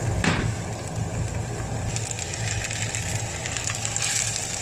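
Fried rice crackling faintly in a hot nonstick frying pan, with one sharp knock about half a second in, as of a wooden spatula striking the pan. Near the end, rice scraping and sliding out of the pan onto a plate.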